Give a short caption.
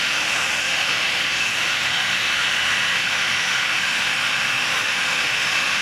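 Gas-engined Mott hammer knife flail mower running steadily under load, its spinning flail blades cutting through brush and small trees.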